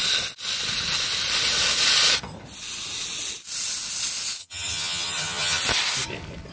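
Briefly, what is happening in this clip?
Angle grinder grinding a steel strip.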